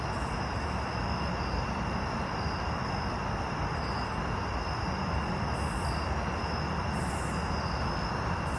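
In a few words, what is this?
insects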